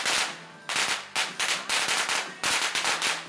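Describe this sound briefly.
A string of firecrackers going off: many sharp cracks in quick, irregular succession.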